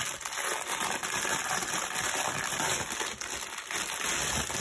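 Clear plastic bag crinkling as the small packets of diamond-painting drills inside are handled and pulled out, with small hard clicks from the drills shifting in their packets.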